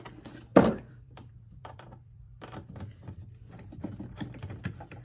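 Irregular clicks and knocks of a screwdriver and a long screw being worked into a hard plastic toy car seat, with one louder knock about half a second in.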